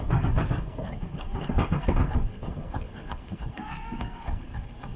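Kitchen knife chopping garlic cloves on a wooden cutting board, a quick run of knocks through the first half. About four seconds in, a brief pitched call sounds.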